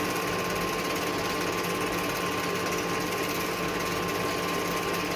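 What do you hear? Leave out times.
Film projector running: a steady mechanical whir with constant humming tones, unchanging throughout.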